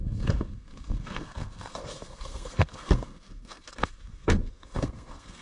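Footsteps and irregular knocks and thuds of someone moving about, with a sharp, heavier thud about four and a half seconds in.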